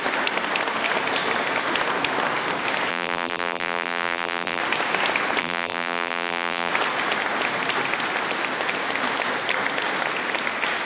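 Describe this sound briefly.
Audience applauding.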